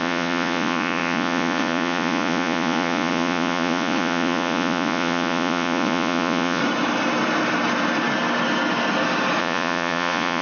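Pet grooming dryer blowing air steadily, an even rushing noise with a low hum.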